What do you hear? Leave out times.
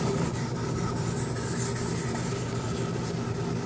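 Fine 1200-grit ceramic stones of a Wicked Edge guided sharpener rubbing lightly along a 14C28N steel knife edge in repeated strokes, a soft scraping hiss.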